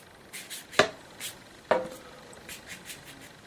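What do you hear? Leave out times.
A watercolour brush working paint, first faint rubbing in the palette tray.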